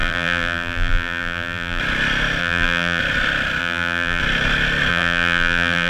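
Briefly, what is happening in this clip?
Yamaha dirt bike engine running while riding a rough trail, its pitch and loudness rising and falling with the throttle. Sharp knocks and clatter come from the bike hitting bumps and rocks.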